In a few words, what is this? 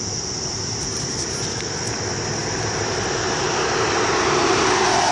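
vehicle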